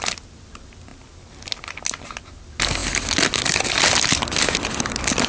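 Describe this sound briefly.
Paper burger wrapper crinkling and rustling as hands open and fold it back from a burger. It comes in irregular bursts.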